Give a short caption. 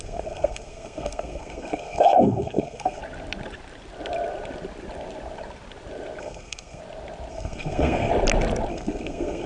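Muffled underwater sound picked up through an action camera's waterproof housing: water swishing and gurgling around it as the swimmer moves.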